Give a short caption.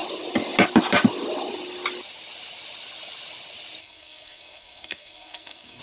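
Handling noise from the aluminum CNC router frame and gantry parts as they are set in place.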